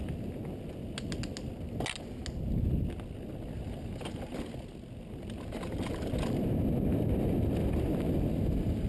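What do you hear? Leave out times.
Specialized Demo 8.1 downhill mountain bike riding fast over a dirt forest trail, heard from a helmet camera.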